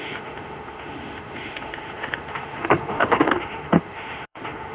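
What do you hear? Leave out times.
Sewer inspection camera's push cable being reeled back by hand.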